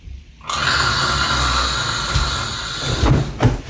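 A bed duvet being flapped up into the air, two quick heavy whooshes of air near the end, over a steady background hiss and low hum.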